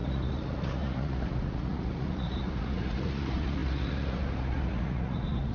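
City street traffic: a steady rumble of car engines and tyres around the listener.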